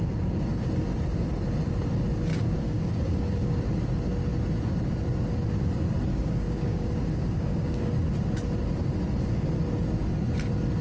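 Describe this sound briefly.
Cabin noise of an Airbus A321-200 landing.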